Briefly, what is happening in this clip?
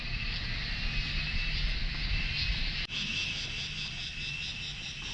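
Outdoor forest ambience: a steady low rumble, like wind on the microphone.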